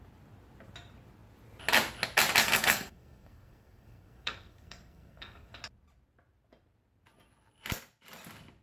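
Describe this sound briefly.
Cordless impact wrench running lug nuts down onto a car wheel in a series of short bursts.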